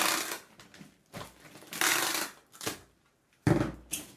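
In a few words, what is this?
packing tape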